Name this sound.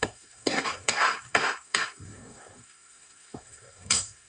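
frying pan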